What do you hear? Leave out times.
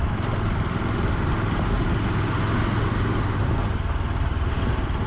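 Honda Super Cub C125's 125 cc single-cylinder four-stroke engine and exhaust running while riding, with wind and road noise.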